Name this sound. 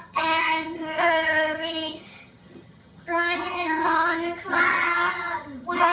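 child singing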